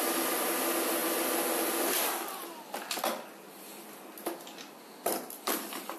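Alfawise X5 robot vacuum's suction motor and brushes running steadily, then cutting out about two seconds in and winding down as the robot halts on an error (Er 08). A few short clicks and knocks follow as the stopped robot is handled.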